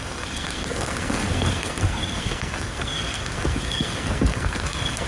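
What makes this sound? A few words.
rain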